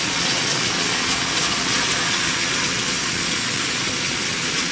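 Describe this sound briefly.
N-scale model trains running.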